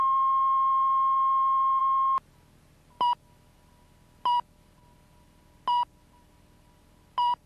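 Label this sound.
test tone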